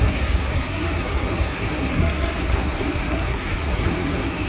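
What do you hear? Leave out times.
Steady low drone of a passing lake freighter's engines carried across the water, a few even hum tones held throughout. Wind buffets the microphone with low rumbling gusts.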